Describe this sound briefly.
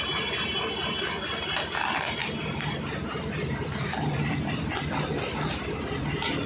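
Paper and plastic parts packaging rustling as it is handled and opened, with a few short sharp clicks.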